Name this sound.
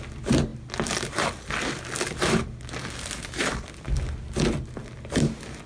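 slime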